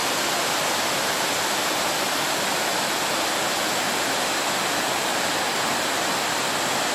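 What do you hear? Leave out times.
Waterfall water rushing steadily as it slides down a broad sloping rock slab into a pool.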